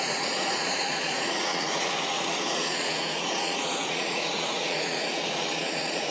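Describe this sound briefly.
Handheld blowtorch flame burning with a steady rushing hiss whose tone wavers as it is swept back and forth over fresh epoxy resin to pop surface bubbles.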